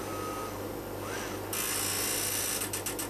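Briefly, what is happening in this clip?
Cipher 5210XT QIC tape streamer mechanism moving the tape. A faint click and a brief whine come first.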